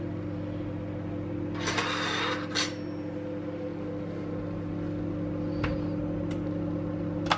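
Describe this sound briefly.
Kitchen clatter: metal tongs and utensils knocking against a stainless steel sink.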